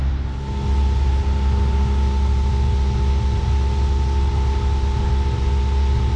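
Honda BF15 four-stroke outboard running steadily at speed, pushing an inflatable boat, with a rush of wind and water over it. A steady whine comes in about half a second in, as the sound gets a little louder.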